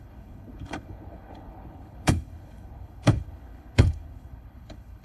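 Mercedes ML320 door trim panel being struck by hand to seat its plastic retaining clips in the door: a light knock about a second in, then three sharp thumps about a second apart.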